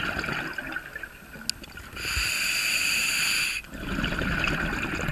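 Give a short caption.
A scuba diver breathing through a regulator: hissing inhalations alternating with bubbling exhalations, about four breaths with short pauses between them.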